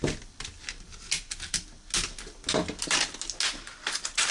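Clear plastic blister packaging crackling and clicking as a hand tool is pulled out of it by hand: an irregular run of sharp clicks and crinkles.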